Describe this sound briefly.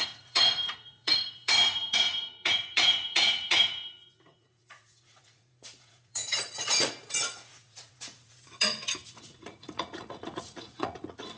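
Hand tools working on steel: rapid wrench clicks and metallic clinks with a ringing tone as the front drive shaft's bolts are undone and the shaft is worked loose.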